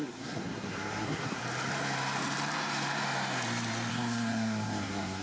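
Suzuki Samurai's engine labouring under load while climbing a steep grassy bank, its note sagging slowly lower over the last couple of seconds as the climb bogs it down, over a broad rushing noise.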